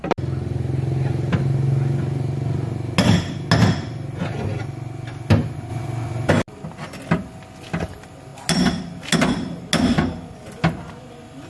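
Repeated hammer blows on a mini truck's steering wheel, knocking it loose from the steering column, about one or two a second in the second half. Before that a steady low motor hum runs with a few single knocks and stops suddenly about halfway through.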